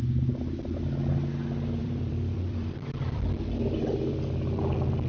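Motor vehicle engine running with a steady low drone that comes in suddenly and loudly at the start.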